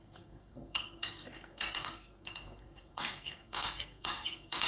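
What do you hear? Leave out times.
A ladle knocking and scraping against the side of a metal pressure cooker as it stirs a watery broth of lamb trotters, with the liquid sloshing.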